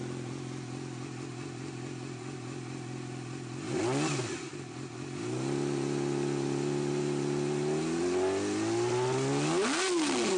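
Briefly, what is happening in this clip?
Yamaha R6 inline-four engine running through a replica M4 GP-style aftermarket muffler.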